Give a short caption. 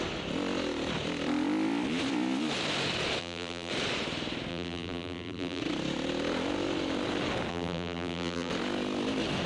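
Motocross dirt bike engine heard from the bike being ridden, revving up and falling back over and over as the rider works the throttle through jumps and turns, with a steady rushing noise underneath.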